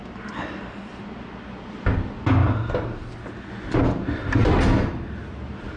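Fuel tank knocking and thudding against a steel tube-frame chassis as it is worked up into place from underneath: several hollow knocks and thumps starting about two seconds in.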